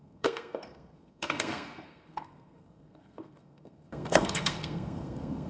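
Sharp plastic clicks and snaps, about half a dozen spaced irregularly with a quick cluster near the end, as a 2009 Ford Focus headlight assembly is worked out of its mounts by hand. The snaps are its brittle, aged plastic mounting tabs breaking.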